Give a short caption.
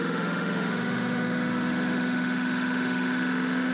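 C8 Corvette's 6.2-litre LT2 V8 with long-tube headers, high-flow cats and cat-back exhaust running on a chassis dyno.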